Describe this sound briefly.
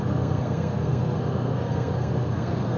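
Inside a moving city bus: steady low drone from the engine with road and tyre noise, and a few faint rattles.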